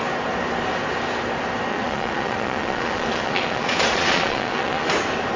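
Steady background hiss with a few brief scratchy strokes between about three and five seconds in, from a diagram being drawn by hand.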